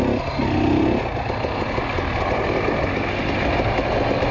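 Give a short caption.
Off-road dirt bike engine under race throttle, revving up and easing off in short surges.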